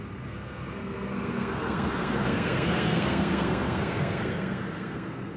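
A road vehicle passing close by, its engine and tyre noise growing louder to a peak about halfway through and then easing off.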